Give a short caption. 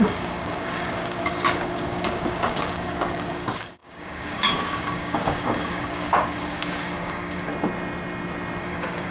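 Slotted spatula scraping and stirring pancake batter in a nonstick frying pan, with light sizzling. After a short break, more scraping.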